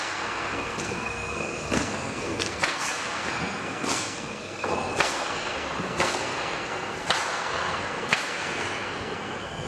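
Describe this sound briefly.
Busy warehouse floor.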